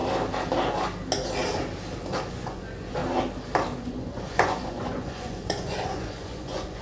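Metal ladle stirring a thin, watery sauce in a steel kadai, scraping and swishing round the pan with about four sharp clinks against the metal, the loudest a little past halfway.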